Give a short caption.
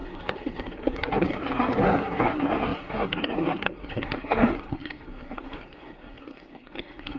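Mountain bike riding down a rough dirt trail.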